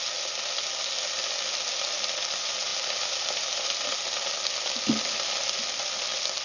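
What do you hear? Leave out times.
Sliced onions with garlic-ginger paste sizzling in hot ghee in a saucepan while a silicone spatula stirs them.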